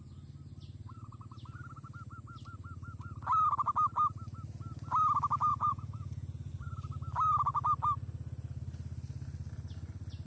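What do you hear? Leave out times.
Zebra dove (merbok) cooing.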